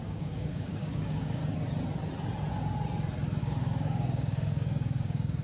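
A motor vehicle's engine running steadily, growing louder to a peak about four seconds in and then fading as it passes.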